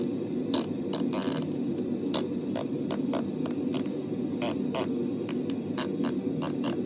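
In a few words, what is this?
hum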